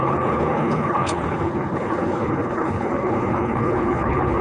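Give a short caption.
Semi-trailer truck's diesel engine droning steadily, heard from inside the cab as the truck moves off slowly, with a couple of light clicks from the cab.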